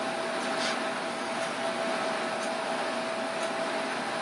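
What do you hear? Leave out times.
Steady room noise.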